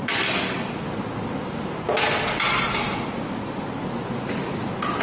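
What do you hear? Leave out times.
Hand wrench and bolts clinking against an engine oil pan as its bolts are fitted: about a dozen sharp metallic clinks and short rattles, irregularly spaced, each ringing briefly.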